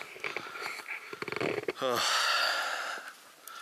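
A man breathing hard, winded from climbing a steep mountain trail, with a short grunted 'uh' about halfway through followed by a long heavy exhale.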